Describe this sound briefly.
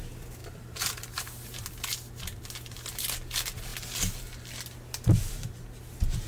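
Baseball cards being handled and flipped through by hand.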